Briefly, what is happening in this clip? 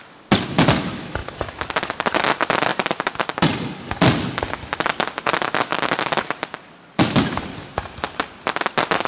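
Aerial fireworks shells bursting in a rapid barrage.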